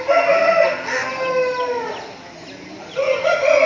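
Game-fowl roosters crowing: one long crow at the start, and another beginning about three seconds in.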